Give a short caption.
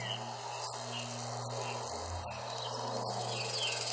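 Field insects chirping in an even, fast, high-pitched pulse, with birds calling and trilling now and then over it.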